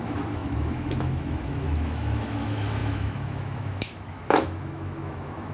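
Small handling sounds of wire leads being worked at a rewound fan-motor stator, with a sharp snap about four seconds in, over a steady low background rumble.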